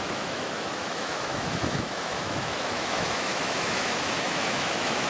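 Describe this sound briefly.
Ocean waves breaking in heavy shorebreak: a steady rush of surf and whitewater.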